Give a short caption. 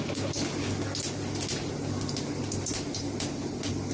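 Cumin seeds crackling in a little hot oil in an aluminium kadai.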